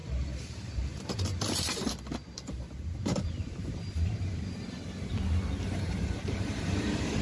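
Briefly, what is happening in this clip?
Kitchen knife clicking against a stone mortar while fried tofu and tempeh are cut into it.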